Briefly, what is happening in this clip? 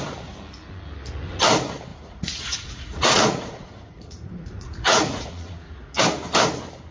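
A Glock 19 Gen 3 9mm pistol fitted with a DPM recoil reduction system, fired in slow single shots.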